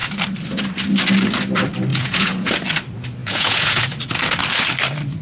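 Pink tissue paper and plastic-wrapped items rustling and crinkling as a hand shifts them around in a gift box, in uneven spells that are busiest about three and a half to four and a half seconds in.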